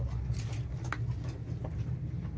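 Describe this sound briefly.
Village chickens pecking and moving about in a coop, making scattered light taps and scratches.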